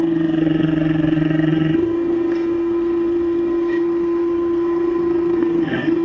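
Radio-controlled excavator's electric motors running with a steady buzzing whine while the boom and bucket work. A lower undertone drops away about one and a half seconds in, and the pitch sags briefly and recovers near the end as the motor is loaded.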